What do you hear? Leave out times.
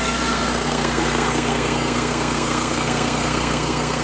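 Kohler gasoline engine of a portable bandsaw sawmill running steadily under load while the band blade saws a board from a squared cant.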